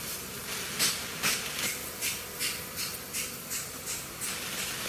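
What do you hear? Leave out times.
Honeybees buzzing around an opened hive.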